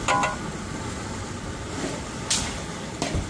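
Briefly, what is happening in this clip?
A cooking utensil knocking and clinking against a pot as minced pork is stirred into curry broth, a handful of sharp strikes.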